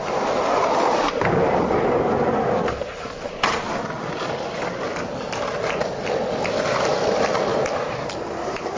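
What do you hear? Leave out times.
Skateboard wheels rolling on pavement, a continuous rumble that swells and fades, with a few sharp clacks of the board.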